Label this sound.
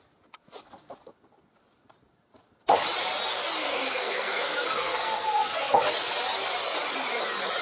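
mitre saw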